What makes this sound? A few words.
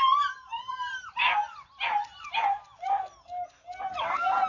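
puppy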